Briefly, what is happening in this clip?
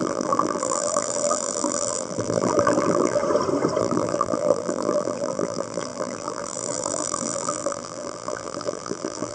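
Underwater sound of a scuba diver's regulator breathing.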